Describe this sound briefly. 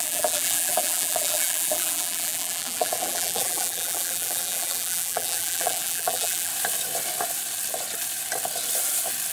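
Food sizzling and frying in a blackened pot over a wood fire, stirred with a metal ladle: a steady sizzle with many short scrapes and clinks of the ladle against the pot.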